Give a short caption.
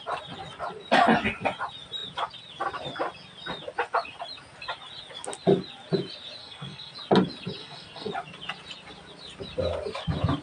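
Chickens clucking, with scattered short clinks and knocks of a spoon on a plate.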